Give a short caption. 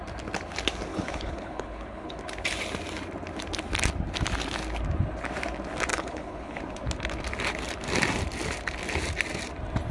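Plastic wrapping on packaged dress sets crinkling and rustling in irregular bursts as the packs are handled, over a steady low background rumble.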